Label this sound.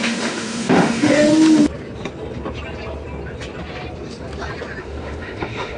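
dishes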